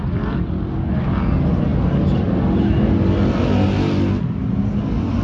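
A pack of dirt-track stock car engines running hard around the oval, revving, and loudest about three to four seconds in.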